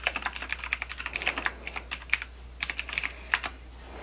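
Computer keyboard typing: a quick run of keystrokes for about the first second and a half, then two shorter runs, stopping shortly before the end.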